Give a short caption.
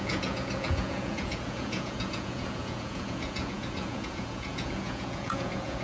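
Metal lathe running steadily while it turns an Echo 590 chainsaw cylinder held on a wooden mandrel.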